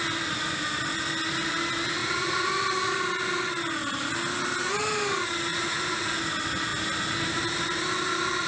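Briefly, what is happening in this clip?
Skystars Angela145 cinewhoop's brushless motors and ducted propellers whining steadily in flight, close on the onboard camera's microphone.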